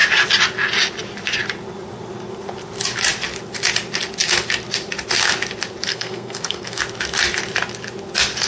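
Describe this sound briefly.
Kitchen shears snipping through raw lobster tail shells: repeated crisp crunching cuts in irregular clusters, the shell cracking with each snip.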